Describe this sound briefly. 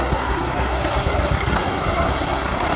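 1979 Ford 7700 tractor's diesel engine running steadily with a deep rumble.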